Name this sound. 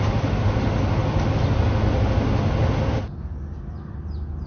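outdoor ambience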